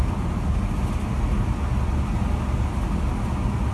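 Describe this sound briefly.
Steady road noise of a car driving at freeway speed, heard from inside the car: an even low rumble of tyres and engine that does not change.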